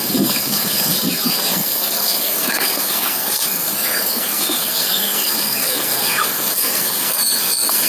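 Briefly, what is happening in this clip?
Small birds chirping in two short runs of quick, high chirps over a steady outdoor hiss.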